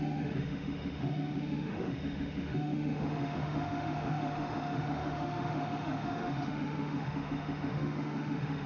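FDM 3D printer printing a PLA calibration cube: its stepper motors whir in steady tones that switch pitch every second or so as the print head changes direction at the cube's corners, over the steady hiss of the cooling fans.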